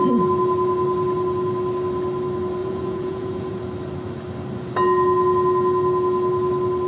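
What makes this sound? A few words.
singing bowl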